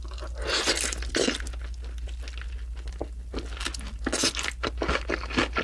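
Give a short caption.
Close-miked eating sounds: loud crunching bites of sauce-coated fried chicken and slurps of black bean sauce noodles, with wet chewing in between.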